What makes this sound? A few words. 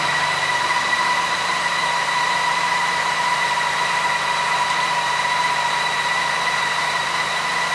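motorcycle engine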